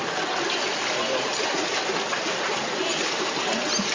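Pool water splashing and trickling at the edge of a swimming pool as a child climbs out up the stepladder, with faint children's voices behind.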